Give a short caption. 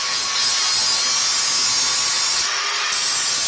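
Milwaukee cordless angle grinder grinding into a steel bike frame, a steady loud grinding.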